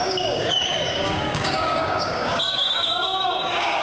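Basketball game in a gym: the ball bounces on the hardwood floor and players shout, echoing in the hall. Short high squeaks come through, one held for about a second in the second half.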